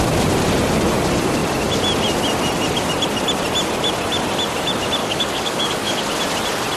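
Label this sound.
ocean waves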